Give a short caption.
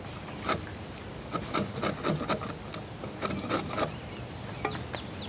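A timber-framing slick pushed by hand, paring a joint in a hewn beam: irregular short scrapes and clicks as the blade shaves off wood.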